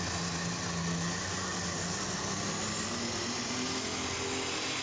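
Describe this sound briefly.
Unlimited super stock pulling tractor's turbocharged diesel engine running hard under full load as it drags the weight sled.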